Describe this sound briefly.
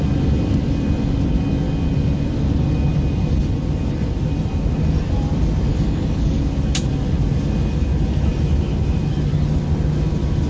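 Airbus A319's jet engines at takeoff thrust, heard from inside the cabin during the takeoff roll.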